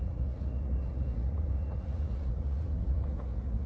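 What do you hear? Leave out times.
Double-decker coach driving, heard inside the passenger cabin: a steady low rumble of engine and road noise, with the engine note rising and falling a few times.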